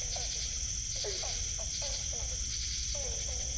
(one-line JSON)
{"title": "Downe, NJ, USA - Summer chorus compilation", "date": "2016-07-30 22:00:00", "description": "Cicadas, katydids and green frogs highlight this one-evening compilation of field recordings collected at a wildlife management area.", "latitude": "39.32", "longitude": "-75.07", "altitude": "25", "timezone": "America/New_York"}